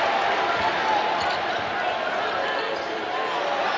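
Steady arena crowd noise, with a basketball being dribbled on a hardwood court.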